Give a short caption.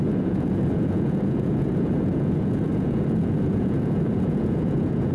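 Cabin noise of an Airbus A319 rolling out on the runway just after landing.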